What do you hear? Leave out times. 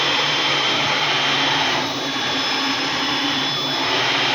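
Mini CNC router's 500 W spindle whining steadily at high speed while stepper motors drive the gantry and head around, running in the air with no workpiece.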